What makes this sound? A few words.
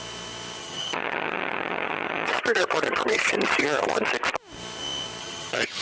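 aircraft radio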